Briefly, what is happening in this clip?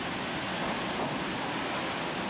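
Hurricane Wilma's wind and heavy rain: a steady, dense rush of noise with no letup.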